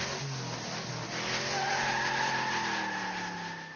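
Racing sedans' engines running, their pitch falling slowly, with a long tyre squeal coming in about one and a half seconds in as the cars corner. The sound fades near the end.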